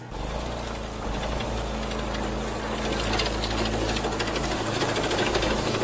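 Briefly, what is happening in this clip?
A steady low hum.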